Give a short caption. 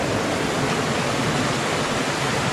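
Steady rush of a small waterfall on a rocky mountain stream.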